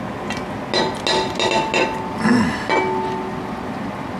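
A metal fork clinking against a ceramic bowl: about six sharp clinks over two seconds, each with a brief ring, and a soft thud in the middle as the braised lamb shank is set down.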